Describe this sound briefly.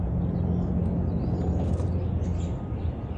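Backyard ambience.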